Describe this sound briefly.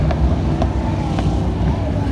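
Stock cars' engines running at racing speed as the cars circle the short oval, a steady, loud drone that rises and falls as they pass.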